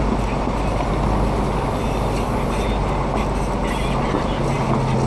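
Off-road 4x4's engine running at low, steady revs as it crawls along a rocky gravel trail, with a constant low rumble.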